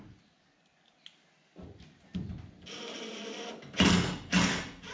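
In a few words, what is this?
cordless drill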